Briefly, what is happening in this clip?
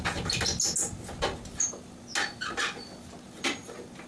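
Scattered clicks, knocks and rattles of tools and metal parts as a push-mower handle is fitted and fastened back on.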